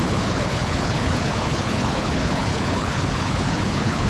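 Steady rushing noise of fast-running water, with no break or change.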